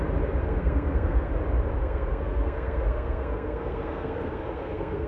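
Jet engines of a twin-engine airliner on its landing rollout, a steady rumbling roar that slowly fades as the jet decelerates down the runway.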